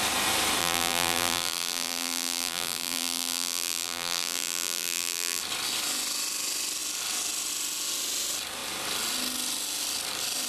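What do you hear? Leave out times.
Belt sander running with a wooden knife handle pressed against its abrasive belt.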